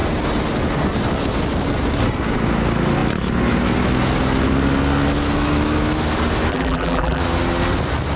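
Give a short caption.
Single-cylinder motorcycle engines running hard at speed, their pitch rising and falling repeatedly as they rev and change gear, with wind noise on the microphone.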